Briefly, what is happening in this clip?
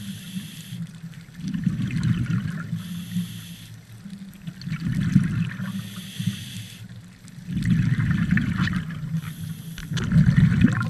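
Scuba diver breathing through a regulator, heard underwater.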